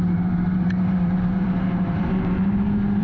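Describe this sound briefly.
Four-cylinder Hornets-class race car engine running hard in a race. Its pitch climbs and drops several times as the car accelerates and lifts off.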